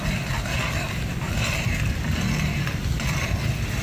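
Metal spoon stirring popcorn kernels in melted butter in an aluminium wok, with a sharp knock about three seconds in, over a steady low rumble.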